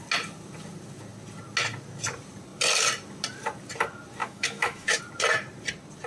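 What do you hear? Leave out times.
A metal spoon scraping and knocking against the inside of an earthenware clay pot as spice powders are stirred into a tomato masala, sautéing them until their raw smell goes. Irregular short scrapes and taps.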